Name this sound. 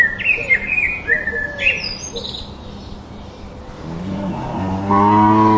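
cow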